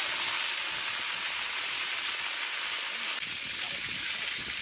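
Frozen fish frying in hot oil in a large iron wok: a steady sizzling hiss.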